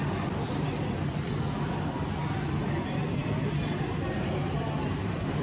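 Busy indoor food-hall ambience: indistinct chatter from many diners over a steady low hum.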